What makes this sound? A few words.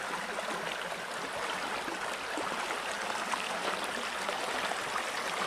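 river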